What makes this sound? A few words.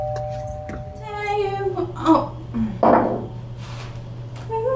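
doorbell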